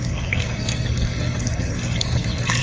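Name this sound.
trickling water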